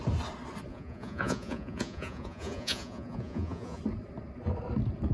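A page of a hardcover picture book being turned by hand: faint paper rustling with a few soft taps and clicks scattered through the turn.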